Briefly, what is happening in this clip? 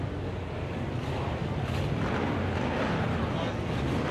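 A hot rod engine running, its pitch wavering up and down.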